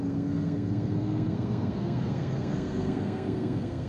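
Heavy trailer truck driving past, a low engine-and-tyre rumble with a steady engine tone, slowly fading as it moves away.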